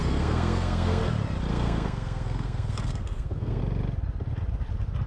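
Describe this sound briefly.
Motorcycle engine running while being ridden, a steady low rumble with rattling.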